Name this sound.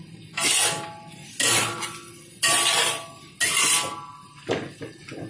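spatula and wok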